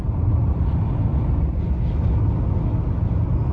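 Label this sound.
car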